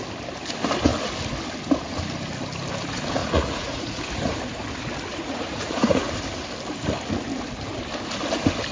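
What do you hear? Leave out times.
A swimmer's butterfly stroke splashing in a pool.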